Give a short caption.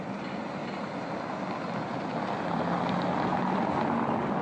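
Car passing close by on a cobblestone street.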